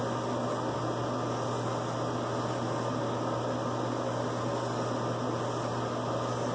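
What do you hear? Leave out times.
Steady low hum with an even hiss of background noise, unchanging throughout; no separate razor strokes stand out.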